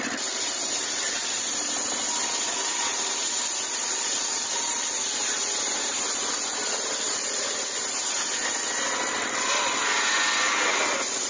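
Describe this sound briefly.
Engine-driven circular saw bench running, its spinning blade cutting through logs and branches over a steady engine note. The sound shifts several times as cuts begin and end.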